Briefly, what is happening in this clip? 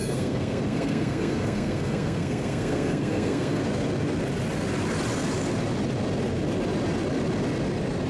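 Loaded ballast hopper cars of a freight train rolling past close by: a steady rumble of steel wheels on the rail.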